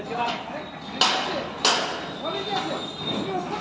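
Two sharp metal clanks about two-thirds of a second apart, steel striking steel on a tower crane's lattice mast and climbing frame, each ringing briefly, followed by a faint high metallic ring.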